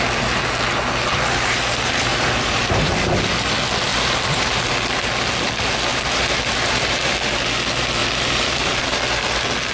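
Rice, chicken and sauce sizzling in a frying pan: a steady frying hiss with scattered small pops and crackles, and a brief low thud about three seconds in.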